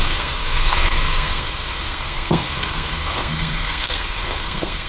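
Pigeon peas, dried shrimp and ground spices frying in oil in a pot, a steady soft sizzle that eases a little after the first second or two, with a few faint clicks.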